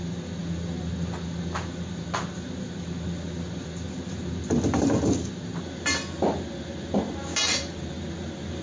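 Clanks and knocks of a long steel hollow bar being handled on a wooden worktable: a loud, slightly longer clank about four and a half seconds in, then four sharper knocks over the next three seconds. A steady low hum runs underneath.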